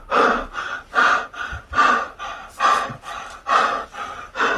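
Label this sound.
breathing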